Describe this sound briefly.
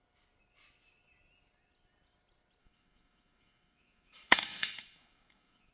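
A single shot from an Air Arms LCS SK-19 .22 pre-charged pneumatic air rifle.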